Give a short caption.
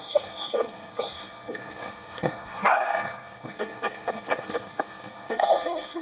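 A one-year-old retradoodle (golden retriever–poodle cross) whining and yipping over and over in short, high cries that rise and fall, excited at a soft toy dog.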